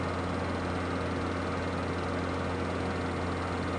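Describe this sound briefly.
8mm film projector running: a steady mechanical whir with a constant low hum that does not change.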